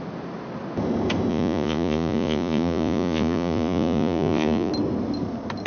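Whirring from the cab of a Cat 140M motor grader, coming on about half a second in and dying away about four seconds later, with scattered sharp clicks of switches and controls being worked.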